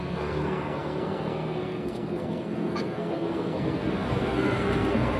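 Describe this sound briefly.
Motor vehicles passing one after another on a nearby road, each engine swelling and fading.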